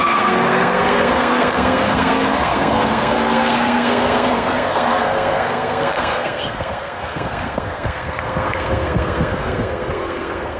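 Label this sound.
race car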